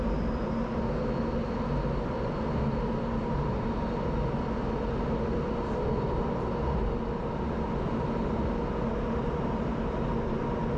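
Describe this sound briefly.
Singapore MRT metro train running at a steady speed, heard from inside the carriage: a continuous rumble and rush of wheels on rail with a low electric motor whine held at a near-constant pitch.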